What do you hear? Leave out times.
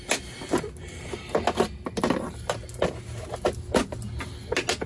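Scattered clicks and knocks of the vacuum hose being handled and fitted onto a PVC pipe.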